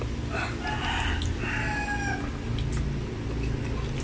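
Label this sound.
rooster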